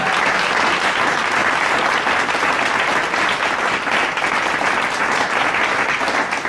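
Applause: many hands clapping in a dense, steady patter, tailing off near the end. The choir's last sung note dies away just as it begins.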